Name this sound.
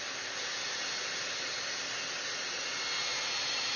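hair dryer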